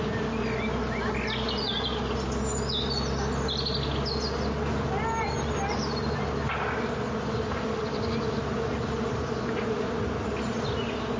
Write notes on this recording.
Viele Bäume der Streuobstwiese stehen in Blüte und empfangen Bienen in Scharen. Sony-D100, UsiPro in den Ästen